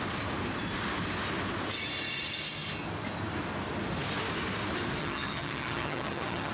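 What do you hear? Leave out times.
Freight train of ethanol tank cars rolling past, steel wheels running steadily on the rails.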